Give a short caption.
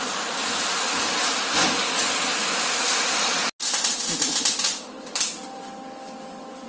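Heavy rain falling, a steady even hiss.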